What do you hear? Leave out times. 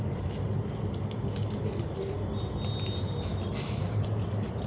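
Origami paper rustling and crackling faintly as flaps are folded and creased down by hand.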